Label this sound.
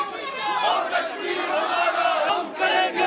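crowd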